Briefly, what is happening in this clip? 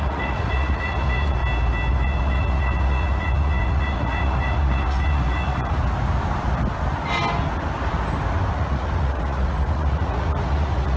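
Railroad grade-crossing bell ringing rapidly, warning of an approaching train.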